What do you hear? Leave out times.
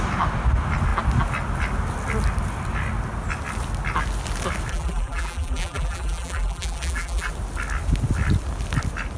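Domestic ducks quacking as they forage, in many short, separate calls.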